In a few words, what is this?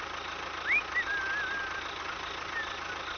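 toy train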